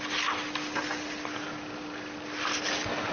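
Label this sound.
paper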